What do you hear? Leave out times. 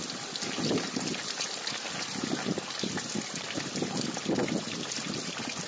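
Muddy floodwater flowing steadily, a continuous rushing and trickling of water, with a few faint brief swells.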